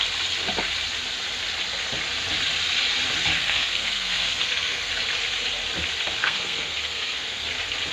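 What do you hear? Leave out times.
Breaded sardine fillets frying in hot oil in a pan: a steady sizzling hiss, with a few light clicks as pieces are lifted out with a fork.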